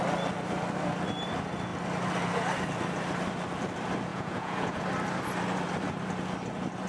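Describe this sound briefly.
Motorbike engine of a tuk-tuk running steadily under way, heard from the passenger carriage, with street traffic around.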